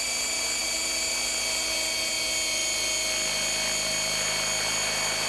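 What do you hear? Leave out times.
Onboard sound of a stretched T-Rex 600 electric radio-controlled helicopter, heard from a camera slung beneath it: a steady high motor and gear whine over the rotor's whoosh, swelling into rushes of noise several times.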